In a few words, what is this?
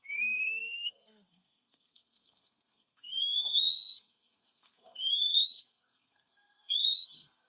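magpie-robin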